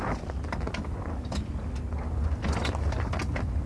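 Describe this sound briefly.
Water splashing and slapping against a sailboat's hull in a string of short bursts, over a steady low rumble.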